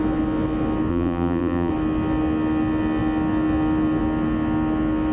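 Airbus A321's twin CFM56-5B turbofan engines at takeoff thrust, heard from inside the cabin: a loud, steady engine sound with a strong steady hum and many steady fan tones over a low rumble, as the aircraft lifts off and begins its climb.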